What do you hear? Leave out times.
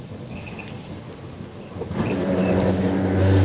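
Vintage double-deck electric tram, Leeds 399, passing by on street track.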